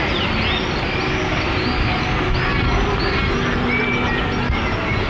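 Many small birds chirping and singing in the trees, quick high notes throughout, over a steady low rumble. A brief low thump about four and a half seconds in.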